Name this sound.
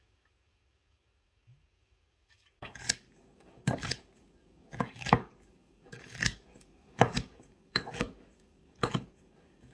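kitchen sounds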